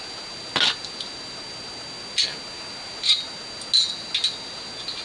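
Aluminium foil over a hookah bowl being punctured with a hole-poking tool: about six short, sharp clicks at irregular intervals, over a faint steady high whine.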